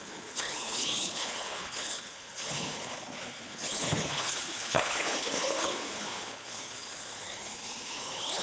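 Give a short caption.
Radio-controlled monster truck's motor revving in short bursts as it is throttled around a concrete floor, the whine rising in pitch on several of the bursts.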